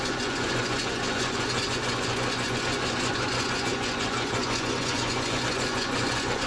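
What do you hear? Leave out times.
Motor-driven meat grinder running steadily with a constant mechanical hum while raw pork is pushed through it and ground fine.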